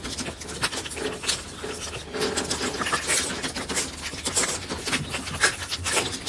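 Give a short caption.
A dog licking at a squeeze-tube pet treat through wire cage bars: irregular wet licking and smacking mixed with the rustle of the plastic packet.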